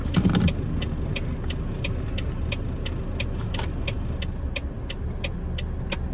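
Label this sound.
vehicle engine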